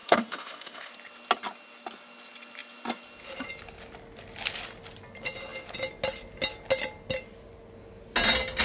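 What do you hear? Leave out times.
Wild chives, spring cabbage leaves and julienned carrot being dropped and spread by hand in a metal mixing bowl.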